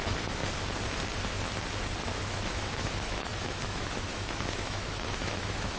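Steady hiss with a low hum underneath, broken by two single clicks, one about half a second in and one about three and a half seconds in.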